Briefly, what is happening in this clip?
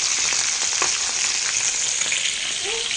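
Mackerel pieces frying in hot oil in a pan: a steady sizzle with fine crackling and spitting.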